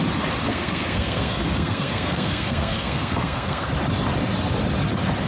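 Train carriages rolling past on the rails: a steady rumble of wheels with scattered faint clicks.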